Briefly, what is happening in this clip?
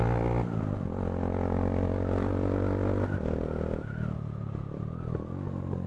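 Bajaj Pulsar 220's single-cylinder engine running through an aftermarket Akrapovic exhaust while riding.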